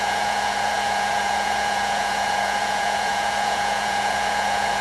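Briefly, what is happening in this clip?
Hair dryer running steadily: a constant rush of blown air with an unchanging high whine from the motor and fan over a low hum.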